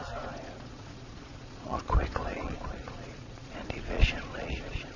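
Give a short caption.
Soft whispered voice-over in three short phrases over a steady bed of recorded rain, with a faint low steady tone of an isochronic beat beneath.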